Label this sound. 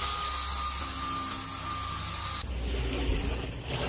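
power drill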